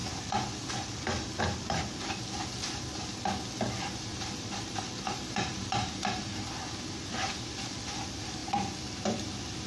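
A metal spoon stirring scrambled eggs in a non-stick wok: irregular clicks and taps of the spoon against the pan over a faint steady sizzle of the hot oil.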